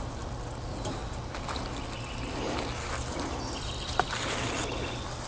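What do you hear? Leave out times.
Gloved hands rustling and pressing potting soil around young plants in a coco-fibre-lined hanging basket, over a steady low outdoor hum.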